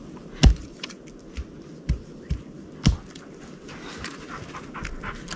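A dog panting, broken by sharp cracks or knocks. The loudest comes about half a second in and another about three seconds in, with a few fainter ones between.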